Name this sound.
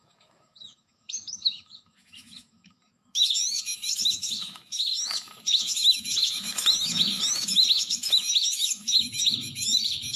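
bird call playback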